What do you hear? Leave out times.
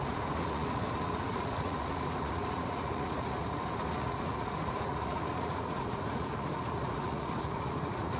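Steady running noise of a passenger tricycle on the move: a constant hum with a steady whine and road rumble.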